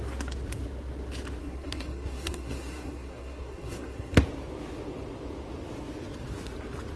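Trading cards being handled: faint slides and small clicks of card stock, with one sharper knock about halfway through, over a steady low room hum.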